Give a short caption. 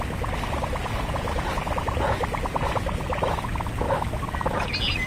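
Fishing reel being cranked to bring a lure back across the water surface.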